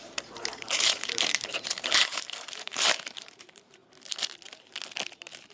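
Foil wrapper of a Select hockey card pack crinkling as it is torn open by hand. The loud rustling and ripping comes about 0.5 to 2.5 seconds in, followed by lighter crinkling.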